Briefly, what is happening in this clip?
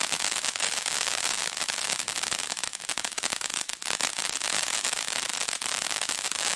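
Ground fountain firework spraying sparks.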